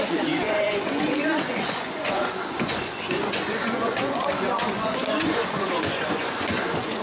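Indistinct chatter of a group of hikers, with scattered sharp taps of footsteps climbing wooden bridge steps.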